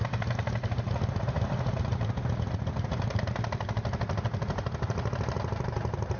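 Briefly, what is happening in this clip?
Single-cylinder two-stroke Lanz Bulldog tractor engine running with a steady, rapid thumping beat.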